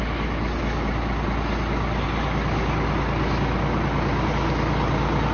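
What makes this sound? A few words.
diesel engine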